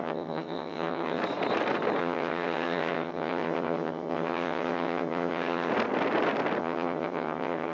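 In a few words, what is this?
wind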